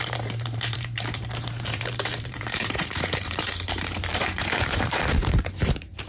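A foil trading-card pack being torn open and crinkled by hand, a dense crackling that stops about five and a half seconds in.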